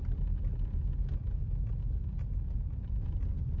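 Steady low rumble of a car driving along a city street, heard from inside its cabin.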